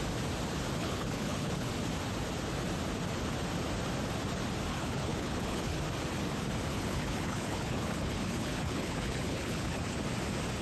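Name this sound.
waterfall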